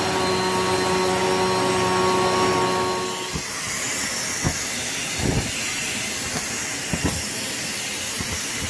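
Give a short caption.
Vacuum cleaners running in three clips.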